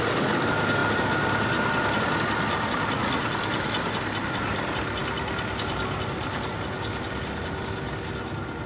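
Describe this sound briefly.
John Deere 6R tractor pulling a three-axle Schuitemaker Rapide loader wagon whose pickup gathers grass from the swath.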